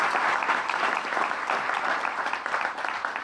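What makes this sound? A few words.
applause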